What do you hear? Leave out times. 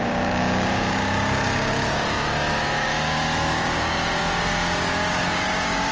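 Shelby Mustang's V8 revved in a few sharp blips.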